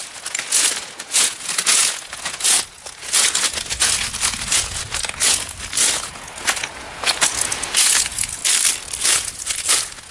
Tadoussac, QC, Canada - Walk on a pebble beach at Tadoussac
Walk on a pebble beach at Tadoussac
REC: Zoom H4N